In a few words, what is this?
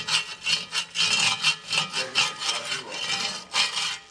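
spatula scraping pot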